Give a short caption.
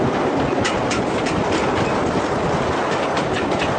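Train coach running along the track, heard from on board: a steady rumble of wheels on rail.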